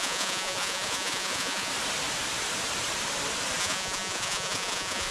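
A small waterfall's falling water makes a loud, steady rush with no let-up.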